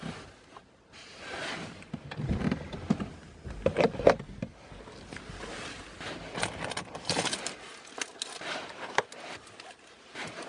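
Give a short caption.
Irregular rustling, clicking and clinking of small objects being handled, with several sharper knocks.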